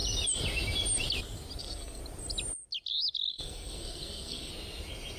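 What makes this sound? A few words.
birds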